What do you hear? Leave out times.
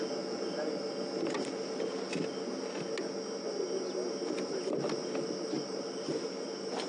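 Crickets trilling steadily, with a low hum underneath and a few scattered clicks.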